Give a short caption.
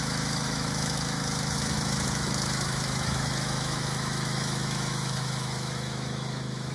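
Cub Cadet LX42 XT2 riding lawn mower's 20 hp Kohler engine.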